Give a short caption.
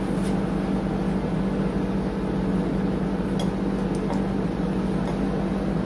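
Steady low hum in the room, with a few faint clicks of a metal fork against a ceramic plate as it cuts through the soft, soaked cinnamon roll bake.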